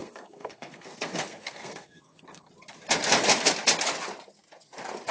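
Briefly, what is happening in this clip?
Corrugated iron sheets rattling and scraping as a shed wall is worked loose by hand.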